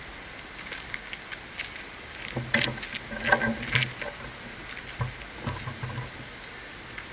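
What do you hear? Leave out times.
Cossack shashka being twirled.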